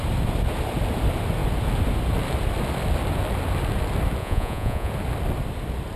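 Steady rush of wind on the microphone of a paraglider in flight, easing a little near the end, with surf breaking along the beach below.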